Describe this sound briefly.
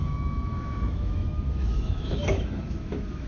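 Tram running along street rails, heard from inside the car.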